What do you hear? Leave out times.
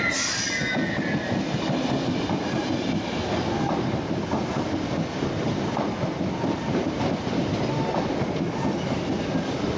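A Class 90 electric locomotive's train of Mk3 passenger coaches passing close by, its wheels rumbling and clattering rhythmically over the rail joints and pointwork.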